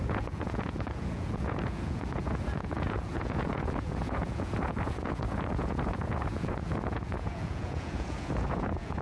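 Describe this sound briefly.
Wind buffeting a phone's microphone on the open deck of a tour boat underway, over a steady low rumble of the boat and the water.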